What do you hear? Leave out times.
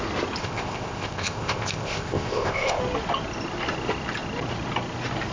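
A person chewing a mouthful of food: faint, scattered mouth clicks and smacks.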